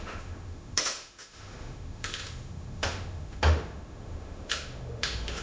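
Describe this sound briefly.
Screwdriver and small pry bar clicking and scraping against the center-support snap ring inside a Toyota A340 automatic transmission case as the ring is worked out of its groove: a string of irregular metallic clicks and scrapes over a steady low hum.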